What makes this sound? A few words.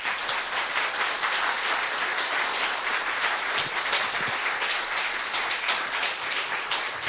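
applause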